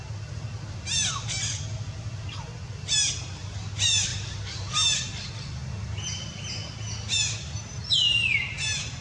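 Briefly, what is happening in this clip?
Infant macaque squealing.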